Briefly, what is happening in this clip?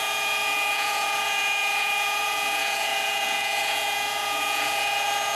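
A surface grinder's abrasive wheel grinding the flat end face of a hardened 4140 steel round bar: a steady high-pitched whine over a grinding hiss.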